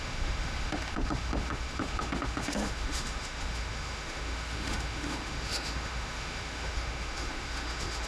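Redcat Ascent Fusion RC crawler clattering over stones: a quick run of about a dozen sharp knocks in two seconds, then only a few faint ticks over a steady low rumble.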